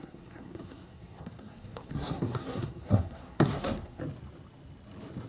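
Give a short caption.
Water lapping and splashing around a kayak and dock.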